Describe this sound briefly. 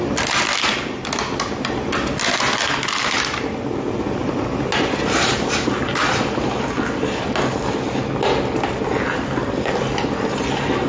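A metal spoon stirring liquid in a stainless steel pot, scraping and clinking against the pot.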